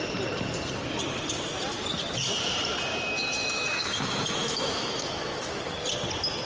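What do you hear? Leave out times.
Fencers' footwork on a piste over a wooden sports-hall floor: repeated thuds, knocks and shoe squeaks.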